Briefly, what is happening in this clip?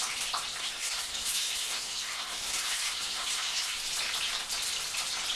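Hot cooking oil sizzling steadily, a dense crackle of tiny pops.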